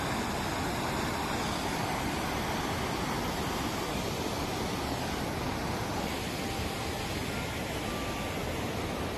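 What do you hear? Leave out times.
Floodwater from a full dam spilling over its spillway gates and rushing through the channel below, making a loud, steady noise of churning water.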